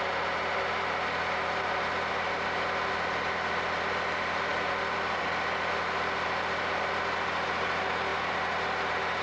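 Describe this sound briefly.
Tractor engine running steadily at road speed, with its exhaust stack close by, its pitch holding even throughout.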